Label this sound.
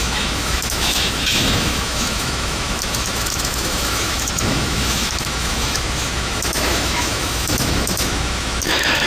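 computer mouse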